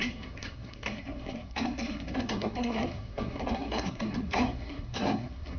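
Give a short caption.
Irregular metallic clicking and clinking as a planetary gear set is turned and seated by hand inside a CVT transmission case.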